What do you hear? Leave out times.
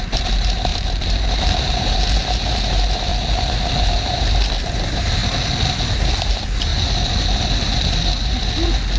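Motorcycle riding at road speed, heard from a camera on the bike: a steady rush of wind buffeting with the engine and road noise running underneath.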